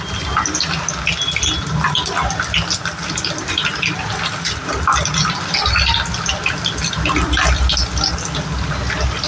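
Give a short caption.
Vermicelli cooking in milk in a steel pan, with faint, scattered small bubbling pops and clicks as it simmers.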